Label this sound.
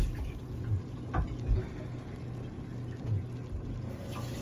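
frying food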